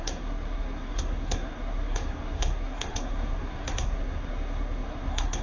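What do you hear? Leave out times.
Scattered sharp clicks of a computer keyboard and mouse, often in close pairs, about fifteen in all, over a steady low electrical hum.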